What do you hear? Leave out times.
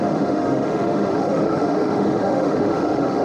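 Piper Meridian's Pratt & Whitney PT6A turboprop and propeller heard inside the cabin, a steady drone with a constant tone through the final approach and landing.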